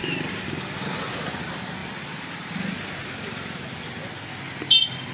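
Slow highway traffic passing: steady rumble of car and motorcycle engines with road noise. Near the end comes a short high beep.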